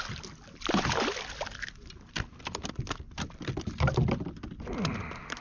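Hooked speckled trout splashing and thrashing at the surface beside a plastic kayak, with a loud splash about half a second in, followed by a run of sharp knocks and clatters as it is brought to the boat and handled.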